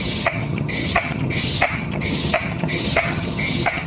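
Pump-mist bottle of makeup setting spray being pressed over and over: each press gives a sharp click and a short hiss of mist, about seven quick sprays at roughly one and a half a second.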